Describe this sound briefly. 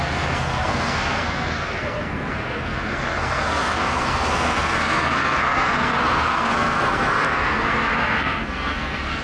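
Airbus A330-200's two General Electric CF6-80E1 turbofans at takeoff thrust during the takeoff roll.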